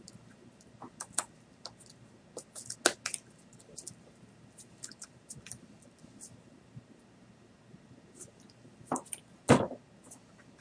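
Scattered soft clicks and taps from a person moving and signing at a desk, with a louder knock near the end.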